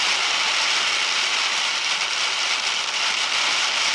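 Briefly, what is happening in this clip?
Steady, loud hiss of 50–60 mph wind beating against a car, heard from inside the cabin, with scattered brief crackles.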